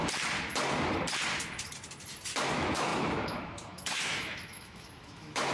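Gunfire at a shooting range: about five loud shots at uneven gaps of one to two seconds, each followed by a long echoing tail, with fainter, quicker cracks in between.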